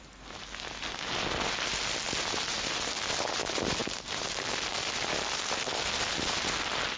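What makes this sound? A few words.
ASMR trigger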